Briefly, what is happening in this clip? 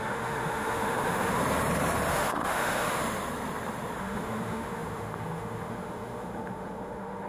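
Mercedes-Benz Atego lorry driving through deep floodwater.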